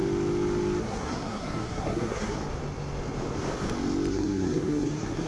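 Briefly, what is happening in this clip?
Motorcycle engine running at highway speed, with wind noise on the microphone.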